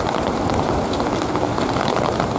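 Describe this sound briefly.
Steady rain with many sharp raindrop ticks close to the microphone.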